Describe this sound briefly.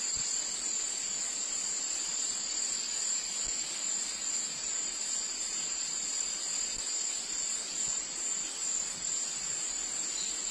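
Steady, high-pitched chorus of insects in two unbroken tones over a faint hiss.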